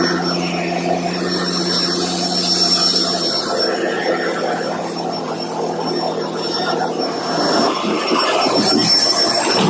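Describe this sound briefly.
Steady high whine and hum of jet aircraft on an airport apron, with several pitches held throughout.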